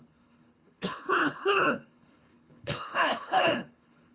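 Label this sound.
cough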